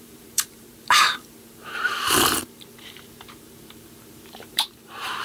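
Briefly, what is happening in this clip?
Several slurping sips of hot coffee, each a short airy rush.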